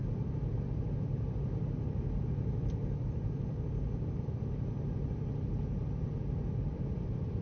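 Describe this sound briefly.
Straight-piped Detroit Diesel Series 60 inline-six diesel of a 1999 Peterbilt 379 pulling under load up a long highway grade, heard from inside the cab.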